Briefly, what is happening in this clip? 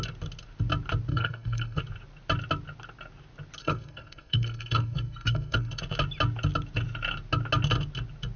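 Galahs pecking at seed on a hard surface right beside the microphone: rapid, irregular tapping and cracking.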